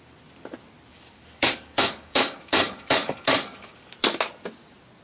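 Small ball-peen hammer striking the end of a toolbox lock's shaft held in a steel bench vise, peening the metal over so it mushrooms and holds the lock's arm tight. A couple of light taps, then six sharp, evenly spaced blows, about three a second, and a few lighter ones near the end.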